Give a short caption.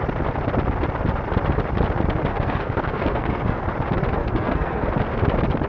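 Heavy wind buffeting on a motorcycle-mounted action camera's microphone while riding a Suzuki Gixxer SF, its single-cylinder engine running beneath the wind rumble.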